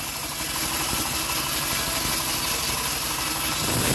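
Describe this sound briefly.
Homemade engine-driven bandsaw mill running steadily, its band blade sawing teak into rafter stock.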